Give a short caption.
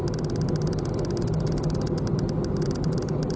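A car driving at a steady pace, heard from inside the cabin: a continuous low hum of engine and road noise that does not change.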